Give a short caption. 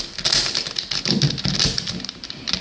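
A Megaminx puzzle being turned rapidly by hand to scramble it: a continuous irregular clicking and clacking of its plastic faces.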